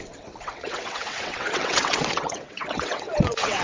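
Water splashing and churning as a hooked swordfish thrashes at the side of the boat, getting louder after about a second, with a brief lull before the end.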